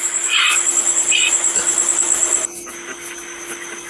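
A cricket's high, rapidly pulsing trill heard over a live-stream call's microphone. It cuts off abruptly about two-thirds of the way through, together with the background hiss.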